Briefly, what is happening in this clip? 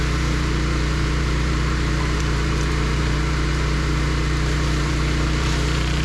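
Hustler 4200 psi gas pressure washer's engine running steadily under load, with the constant hiss of water blasting from a spinning surface cleaner onto concrete.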